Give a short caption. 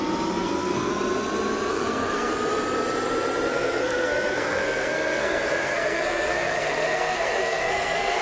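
Air fryer fan and heater running with a steady whir; its whine holds one pitch for a while.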